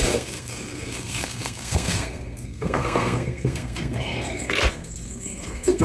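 Handling noise: rustling with light metallic clinks and a few sharp knocks as things are carried and set down.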